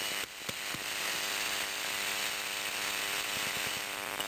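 Opened Xbox hard drive's platter spinning on its spindle motor: a steady whir with a faint hum. A couple of light clicks sound about half a second in.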